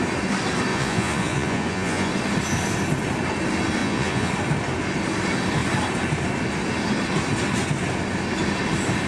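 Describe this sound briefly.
Aluminum coal gondolas of a long coal train rolling past at close range: a loud, steady running noise of steel wheels on the rails and rattling car bodies.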